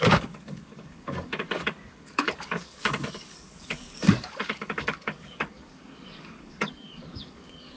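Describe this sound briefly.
Bumps, scrapes and rustles of fishing gear being handled in a wooden boat, in several short bursts.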